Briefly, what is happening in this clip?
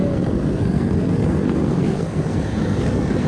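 Small motorcycle engines of a group of mini bikes and motorcycles running on the street as a dense, steady low rumble.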